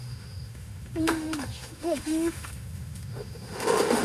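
A child's short spoken phrase over a low steady rumble, with a thin high whine coming and going, and a rough rustling noise near the end as a cardboard box of sidewalk chalk is handled.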